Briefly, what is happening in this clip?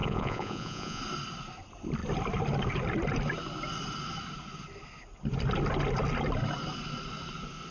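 Underwater breathing through a scuba regulator.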